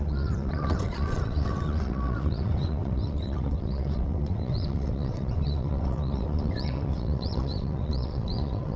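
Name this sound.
birds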